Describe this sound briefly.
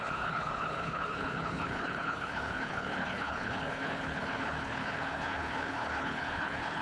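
A few short beeps and clicks.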